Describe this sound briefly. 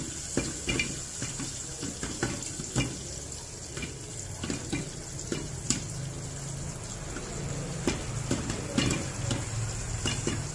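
Popcorn kernels popping in a lidded electric hot pot: scattered sharp pops at irregular intervals over a steady hiss, as the pot fills with popped corn.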